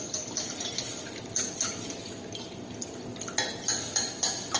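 Steel utensils clicking and clinking against a steel saucepan as buttermilk and millet-flour batter is poured through a steel strainer into it, with a trickle of pouring liquid. The clicks are sharp and irregular, coming closer together near the end.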